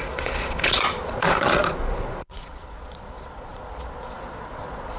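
Cardboard product carton being handled and opened, with sharp scraping rustles about a second in and again half a second later. After that it drops to a faint hiss with a few small ticks as the bottle is handled.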